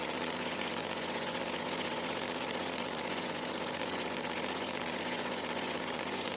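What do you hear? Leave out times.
Top Sportsman drag car engine running steadily at the starting line.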